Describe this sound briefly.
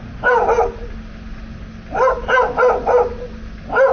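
A dog barking in short irregular bouts, about nine barks in all.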